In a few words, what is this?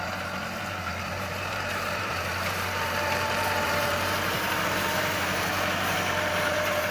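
tractor engine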